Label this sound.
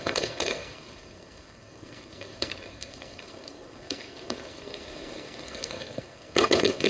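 paintball marker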